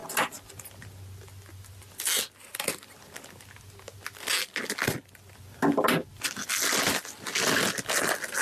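Clear plastic packaging bag being torn and crinkled by hand as a metal frame part is unwrapped: scattered short rustles that come thicker and faster in the last three seconds.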